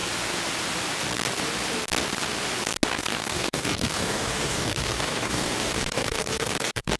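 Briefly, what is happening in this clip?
Static on an analog FPV video link's audio: a steady hiss with crackles and a few brief dropouts where the signal cuts out, with faint tones gliding up and down in pitch underneath.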